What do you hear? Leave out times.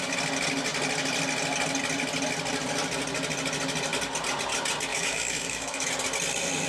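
Custom car's engine idling steadily and evenly, with a rapid machine-like beat.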